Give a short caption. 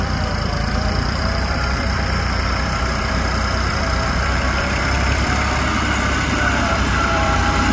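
Massey Ferguson 260 tractor's diesel engine running steadily under load while it pulls a trolley heaped with sand over a rough dirt track.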